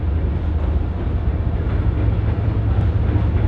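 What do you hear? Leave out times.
Diesel locomotive approaching, its engine a steady low drone over track rumble that grows slowly louder as it nears.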